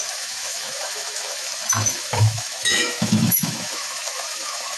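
Tomato soup simmering in a kadhai with a steady sizzle. Between about two and four seconds in, a steel ladle stirs it, with a few knocks and sharp clinks against the pan.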